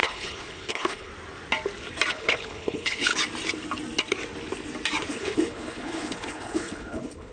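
Steel spoon stirring chicken pieces in an aluminium pot, scraping and clinking against the pot's sides many times at an uneven pace.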